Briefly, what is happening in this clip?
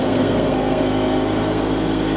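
BMW GS Adventure motorcycle engine running at a steady cruise, its pitch rising and falling a little, with steady wind and road noise.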